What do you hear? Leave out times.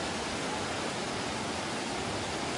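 A waterfall's water rushing steadily, an even hiss that holds at one level without change.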